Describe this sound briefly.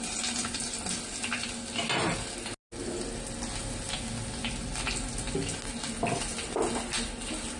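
Hot oil crackling and sizzling in a metal pot as seeds and dried red chillies fry for a seasoning, with spoon and pot clatter.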